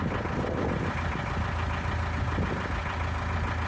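Narrowboat's inboard diesel engine running steadily under way.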